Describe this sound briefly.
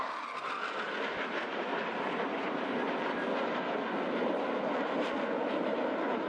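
Five Northrop F-5E Tiger II twin-turbojet fighters flying overhead in close formation: a steady, loud rush of jet engine noise.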